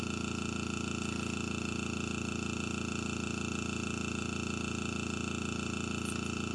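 Steady, unchanging motor hum made of many even tones, strongest in its low range. A couple of faint, brief high ticks sound near the end.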